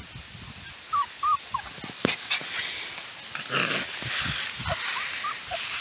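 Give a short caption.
Five-week-old Great Pyrenees–mastiff mix puppies play-fighting in grass: short whimpers and small yips over rustling and low thumps.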